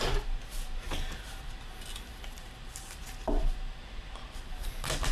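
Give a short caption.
Trading cards and a hard plastic card holder being handled on a table: scattered light clicks and rustles.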